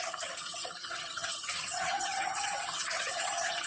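Chicken tinola broth simmering in an open wok, a steady bubbling with a faint hiss; the soup is cooked through.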